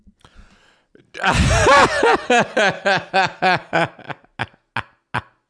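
A man laughing into a close microphone: a long run of quick "ha" pulses that starts about one and a half seconds in and grows shorter and softer until it trails off about five seconds in.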